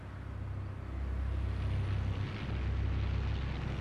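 A low, steady engine rumble that rises in over the first second or so and then holds, with a fainter hiss of noise above it.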